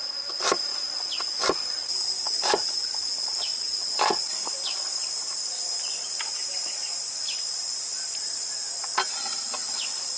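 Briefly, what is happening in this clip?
Knife chopping long beans on a wooden cutting board: a run of light quick taps.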